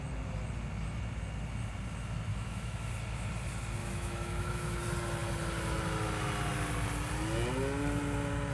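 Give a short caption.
Electric radio-controlled model airplane, driven by an E-flite 40 brushless motor turning a 13x10 propeller, droning in flight.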